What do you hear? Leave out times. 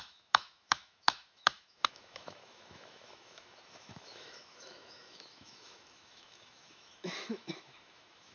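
Small axe chopping into a wooden board held on a chopping stump.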